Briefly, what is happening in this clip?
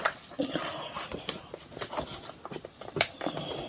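A picture book being opened and handled: faint paper rustling and small clicks and taps of fingers on the pages and cover.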